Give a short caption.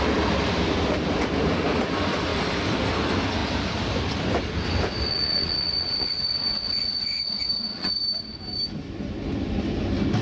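Passenger coaches of a train rolling past close by.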